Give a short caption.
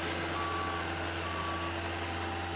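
Case 85XT skid steer's four-cylinder Cummins diesel running hard as the loader drives and pushes into a dirt pile.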